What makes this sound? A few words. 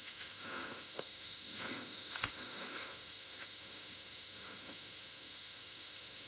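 rifle shot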